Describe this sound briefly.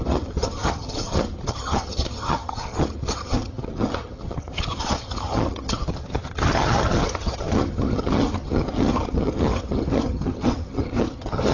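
Biting and chewing into a large chunk of soft, frosty ice: a dense, continuous run of crisp crunches and crackles.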